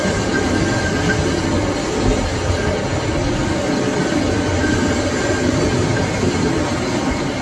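Large lathe running, spinning a forage harvester rotor with its blades whirling. It makes a loud, steady mechanical noise as the rotor shaft is turned to bearing size.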